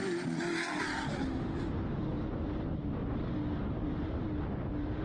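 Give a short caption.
Off-road race vehicle driving hard, its engine holding high revs with a slightly wavering pitch over a rushing noise.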